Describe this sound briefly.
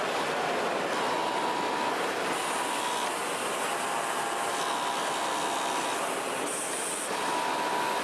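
Kingtex direct-drive flatlock (interlock) industrial sewing machine running, with a dense, steady rattling clatter. A high tone comes and goes in short stretches over it.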